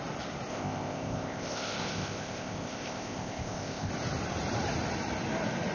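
Choppy sea surf breaking and washing over low shore rocks: a steady rush of churning water and foam.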